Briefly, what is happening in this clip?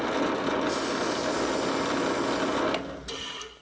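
A machine-driven 27/64-inch twist drill cutting a tap-drill hole for a 1/2-13 thread into a cast iron cylinder. It runs loud and steady, with a hissing cutting noise.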